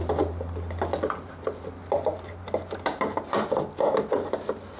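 Irregular light clicks, taps and knocks of a motorcycle's cylinder head cover being wiggled by hand against the engine and frame as it is worked loose. A low hum fades out after about a second and a half.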